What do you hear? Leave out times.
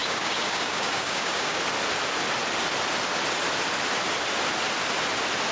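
Steady outdoor hiss.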